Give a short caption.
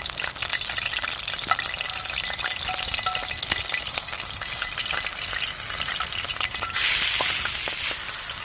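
Minced goose burger patty sizzling in a cast iron skillet over an open wood fire, a steady hiss flecked with crackles.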